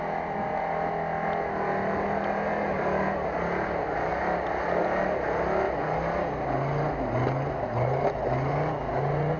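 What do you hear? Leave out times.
Off-road 4x4 engines working hard in deep mud, the revs rising and falling as the vehicles push through.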